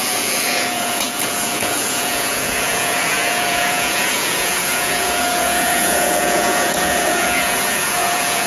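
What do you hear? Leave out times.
Dyson Ball upright vacuum cleaner running steadily over carpet, a steady rushing with a thin whine.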